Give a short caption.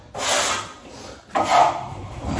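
Wide steel drywall knife dragged across a wall, spreading a skim coat of joint compound over textured drywall: about three long scraping strokes with short pauses between.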